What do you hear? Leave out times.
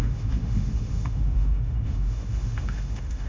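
Steady low engine and road rumble heard from inside a slowly moving car.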